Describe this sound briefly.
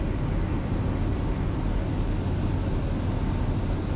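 Ultralight aircraft's engine and propeller droning steadily, heard inside the cockpit, over a constant rush of air.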